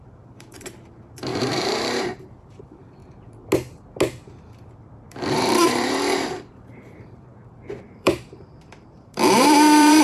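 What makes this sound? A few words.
car horn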